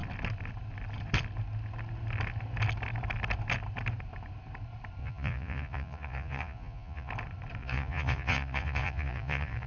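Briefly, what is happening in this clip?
Lancia Stratos heard from inside the cabin on a rough forest road: the engine runs steadily under road and tyre noise, with frequent sharp clunks and rattles over the bumps. The knocking comes from the right rear shock absorber, whose cartridge has worked loose in its case and strikes the bottom of the case at each bump.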